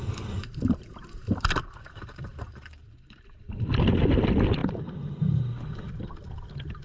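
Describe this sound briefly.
Scuba diver breathing through a regulator underwater.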